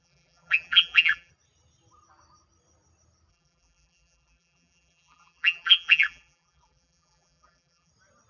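Merbah lekir bulbul calling: a short, bright phrase of three quick notes about half a second in, repeated about five seconds later, with a few soft notes between.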